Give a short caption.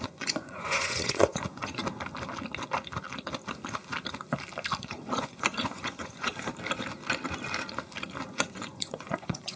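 Close-miked eating sounds of a meal of pork ribs and cold noodles: irregular chewing and wet mouth clicks.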